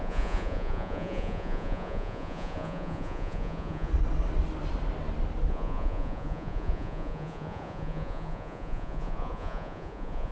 Rua Vergueiro - Paraíso, São Paulo - SP, 01504-001, Brasil - Centro Cultural São Paulo (CCSP)
Paisagem Sonora do Centro Cultural São Paulo, gravado por estudantes de Rádio, TV e Internet
Sexta Feira, 12/04/2019
- Paraíso, São Paulo - SP, Brazil